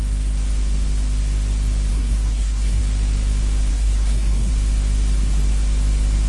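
Steady hiss with a low electrical mains hum and its overtones, unchanging throughout: the recording's own electrical noise, with no other sound.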